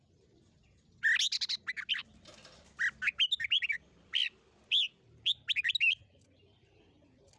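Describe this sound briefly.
Red-whiskered bulbul singing.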